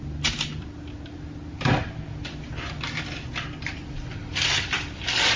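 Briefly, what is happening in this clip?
Kitchen handling sounds: a few sharp clicks of a metal spoon against a glass measuring cup of melted chocolate.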